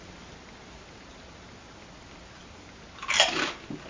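Steady faint room hiss, then about three seconds in a short burst of crunching as a kettle-cooked potato chip is bitten and chewed.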